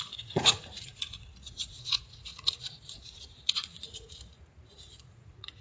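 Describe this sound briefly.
Hard plastic Kydex sheath and a small metal tomahawk being handled: an irregular scatter of light clicks and taps.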